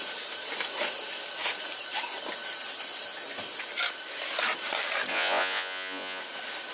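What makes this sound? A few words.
crackling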